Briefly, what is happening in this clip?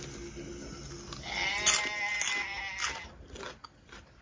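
Goats bleating: two long wavering bleats.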